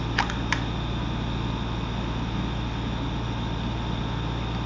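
Two small clicks as the plastic cap is twisted off a small drink bottle, over a steady low hum.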